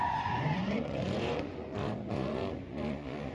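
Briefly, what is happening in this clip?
A car doing burnouts and donuts: the engine revs hard, rising and falling as it spins, while the tyres squeal against the asphalt and smoke.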